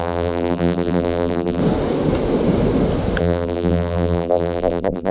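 Wind buffeting the microphone over the steady wash of ocean surf below the pier. About four and a half seconds in, a few short clicks and knocks.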